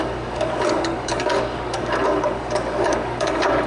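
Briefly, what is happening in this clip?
Screw vise on a metal chop saw's base being cranked tight by hand against a metal workpiece.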